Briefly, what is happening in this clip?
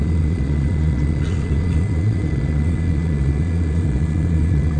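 Cabin noise inside a McDonnell Douglas MD-88 rolling slowly on the ramp: a steady low rumble with a steady high-pitched whine over it.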